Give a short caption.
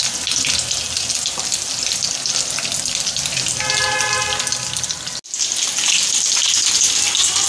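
Batter-coated Bombay duck fillets deep-frying in hot oil: a steady, crackling sizzle.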